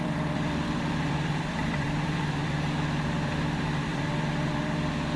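Engine and propeller of a single-engine propeller aircraft running steadily in flight, a constant loud drone.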